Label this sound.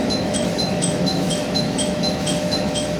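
diesel railcar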